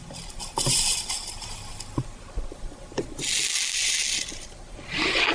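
Soldering iron melting solder and flux onto the end of a hinge on a stained glass box: faint crackling with small taps, and a louder burst of hissing sizzle about three and a half seconds in, with a shorter one near the end.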